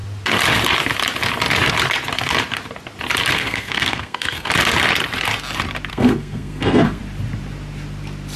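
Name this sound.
pouring water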